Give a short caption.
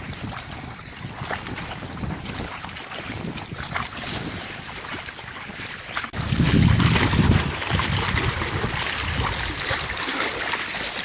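Wind rushing on the microphone over choppy water lapping against the shore.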